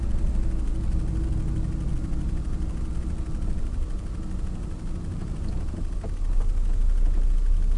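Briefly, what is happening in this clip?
Truck engine and road rumble heard from inside the cab while driving.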